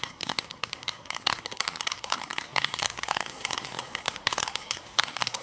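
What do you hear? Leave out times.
Ground-level crackling fireworks effect popping densely: a rapid, continuous stream of small crackles.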